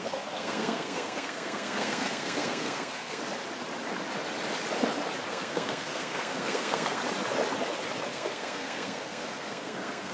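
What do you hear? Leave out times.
Steady rushing of sea and wind, rising and falling in gentle swells.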